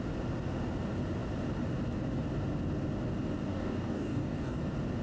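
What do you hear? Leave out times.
Steady road noise of a car driving at highway speed, heard inside the cabin.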